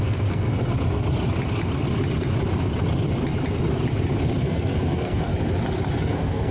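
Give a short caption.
Diesel engine of a commuter train departing the station, running loudly and steadily at close range.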